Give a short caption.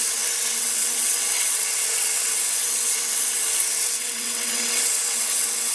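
Small bench belt sander running with a steady motor hum, its belt grinding the galvanized coating off a steel pipe down to bare steel.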